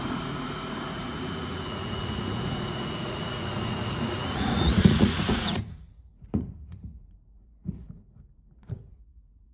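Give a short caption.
Milwaukee cordless drill driving a hole saw through the plastic top of a tank: several short trigger bursts to start the cut.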